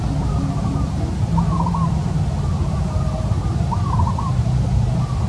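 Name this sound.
bird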